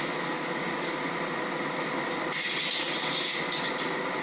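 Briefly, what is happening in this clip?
Kitchen items being handled on a worktop: a single sharp click.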